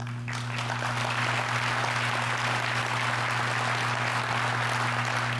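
Audience applauding: the clapping starts just after the pause begins, builds over about a second, holds steady, and begins to thin out near the end.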